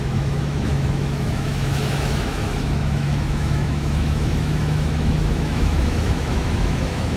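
A car driving slowly on a wet street, heard from inside the cabin: a steady low engine hum under the hiss of the tyres and road, with the hum fading out about two-thirds of the way through.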